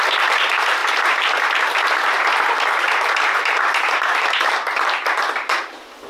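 Audience applauding, a dense patter of many hands clapping that dies away about five seconds in, leaving a few scattered claps.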